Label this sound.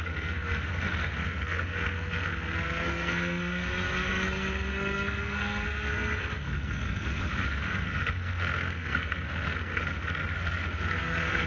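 race car engine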